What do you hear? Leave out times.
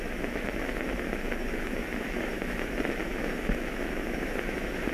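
Steady hiss and faint crackle of an old optical film soundtrack, with no dialogue or effects.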